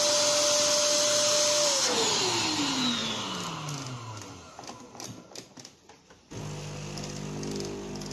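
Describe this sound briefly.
Vacuum cleaner running steadily with its nozzle in an espresso grinder's burr chamber, sucking out old coffee beans, with a steady whine over its rush of air.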